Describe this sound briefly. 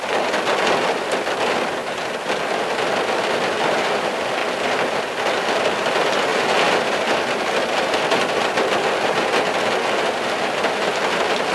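Steady rain falling on the roof and windshield of a 1974 Valiant, heard from inside the car's cabin as an even hiss dotted with many separate drop hits.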